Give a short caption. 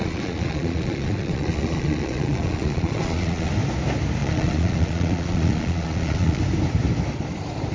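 Steady rumble of an electric water pumping station running hard, with water gushing out of its outlet in a strong torrent.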